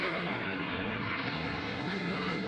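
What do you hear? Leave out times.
Monster trucks' supercharged V8 engines running loud at racing throttle, the engine note revving up and down.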